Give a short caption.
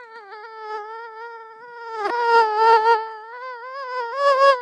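Mosquito in flight: the high, thin whine of its wingbeats, wavering slightly in pitch and swelling louder a few times.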